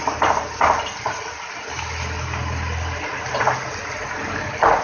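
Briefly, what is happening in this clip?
Vegetables sizzling as they stir-fry in a metal pot, with a steel spoon scraping and clinking against the pot in frequent sharp knocks. The sizzle swells in several stretches as boiled macaroni is added and mixed in.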